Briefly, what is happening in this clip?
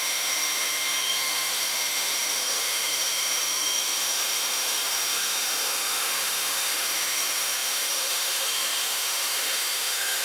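Electric chainsaw mill with a 3/8-inch ripping chain, fed automatically, sawing lengthwise through an oak log.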